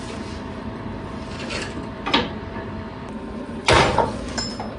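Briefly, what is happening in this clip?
A ratchet wrench clicking in quick runs, several times over, as bolts are loosened and backed out, with a couple of single sharp knocks of metal tools in between.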